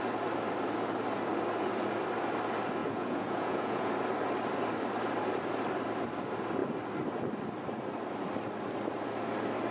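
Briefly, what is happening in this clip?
River cruise boat's engine running steadily under way, with water rushing in the wake and wind on the microphone.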